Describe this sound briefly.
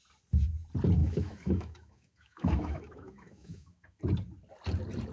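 Water lapping against a boat's hull in irregular low slaps and sloshes, about eight in all, with short quiet gaps between.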